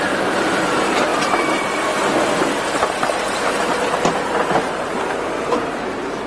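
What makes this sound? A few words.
SUV engine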